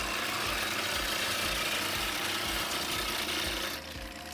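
Nibbler punching along the edge of a stamped sheet-metal exhaust-pipe shell, trimming it to length: a dense, loud rasping chatter of metal cutting that stops about four seconds in. A low thump repeats about three times a second underneath.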